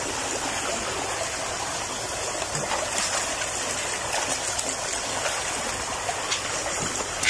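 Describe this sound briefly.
Shallow creek water flowing over rocks, a faint steady rush.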